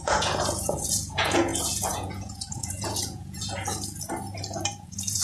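A spoon scraping cooked chicken mince out of a non-stick frying pan into a glass dish: a sharp knock of spoon on pan about a third of half a second in, then soft scrapes and squishy drops of mince, over a faint steady low hum.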